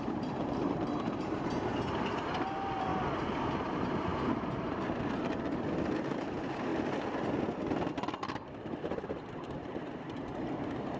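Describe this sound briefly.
Miniature ride-on train running along its track, with the steady rumble of wheels on rails.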